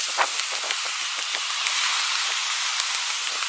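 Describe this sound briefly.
A steady, even hiss with scattered light ticks and taps.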